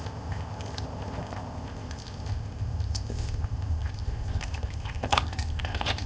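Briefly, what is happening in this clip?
A wolfdog crunching hard sugar-coated Jordan almonds, with irregular sharp cracks as its teeth break the shells.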